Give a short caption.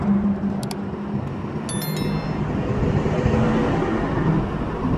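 Tata truck diesel engines running as the trucks move off.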